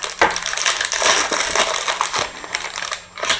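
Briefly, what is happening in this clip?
Plastic wrapper of a football trading card pack crinkling and crackling as it is torn open and the cards are pulled out of it.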